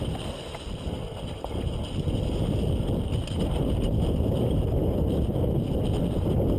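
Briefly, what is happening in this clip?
Mountain bike riding fast down a wet, muddy forest trail, heard through a GoPro: a steady rush of tyres on mud and wind on the microphone.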